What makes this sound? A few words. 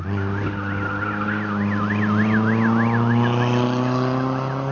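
siren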